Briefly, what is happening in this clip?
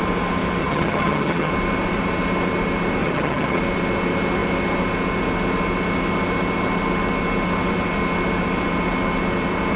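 City bus running at a steady engine speed, heard from inside the passenger cabin: a constant low drone with a steady high whine above it, without changes or stops.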